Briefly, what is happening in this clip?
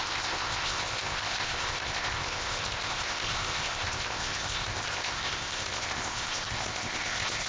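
HO scale model train running on KATO Unitrack, a steady rattling of wheels on rails packed with fast, fine clicks.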